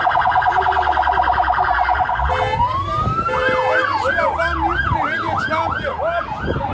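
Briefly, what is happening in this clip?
Garda vehicle siren: a slow wail that falls and rises again.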